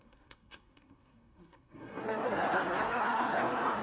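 Studio audience laughing, rising suddenly about two seconds in after a couple of quiet seconds with a few faint clicks.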